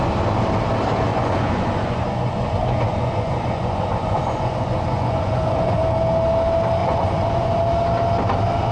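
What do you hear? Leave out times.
Sotetsu Series 20000 electric train heard from inside the car while running: a steady rumble of wheels on rail, with scattered clacks over rail joints.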